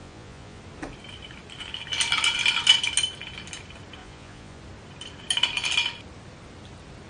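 Rice paddle clinking and scraping against ceramic, the rice bowl and clay pot, as rice is scooped and served; the ceramic rings with each knock. Two bursts: one about two seconds in lasting around a second, a shorter one near five and a half seconds.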